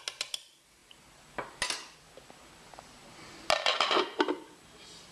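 A spoon clinks quickly several times against a slow cooker's ceramic crock, then there is a short rattle. About three and a half seconds in comes a louder clatter as the glass lid is set down on the crock.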